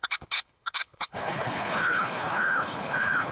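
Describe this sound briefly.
Red-legged partridge calling.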